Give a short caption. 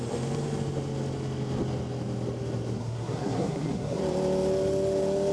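Motorcycle engine at speed, heard on board.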